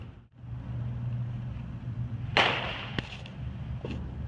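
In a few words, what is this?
baseball bat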